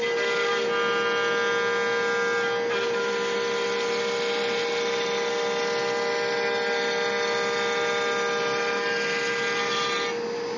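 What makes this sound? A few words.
CNC router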